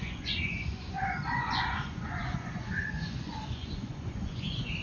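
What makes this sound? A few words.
birds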